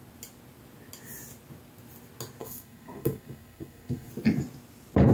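Light metal clicks and taps of a tiny set screw being started by hand into a steel gas block on a rifle barrel, with two louder knocks near the end.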